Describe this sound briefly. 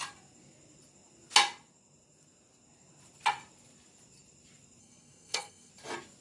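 Sharp metal clinks on a steel serving tray as fried kababs are set down on it one by one, about eight at irregular intervals.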